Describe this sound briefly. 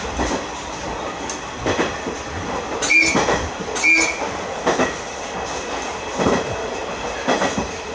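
KiHa 100 diesel railcar running, heard from inside the cab.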